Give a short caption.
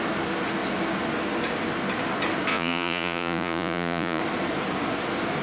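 A steady low mechanical hum, with a few faint clicks over it.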